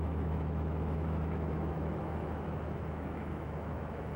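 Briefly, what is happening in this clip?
Vehicle noise: a steady low engine hum.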